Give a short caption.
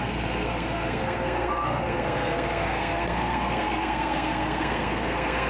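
Diesel engines of heavy earthmoving machines running steadily on a worksite, their pitch drifting slowly up and down.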